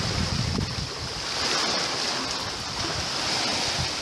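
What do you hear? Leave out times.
Small sea waves lapping and washing on a sandy, rocky shore, with wind on the microphone.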